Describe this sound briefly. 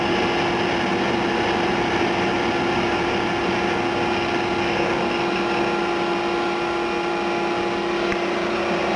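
Live-milling spindle of a Honor Seiki vertical turning lathe running an end mill through a slot in a thick metal plate: steady machining noise.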